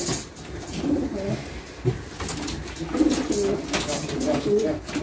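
Domestic pigeons cooing, a run of repeated low coos.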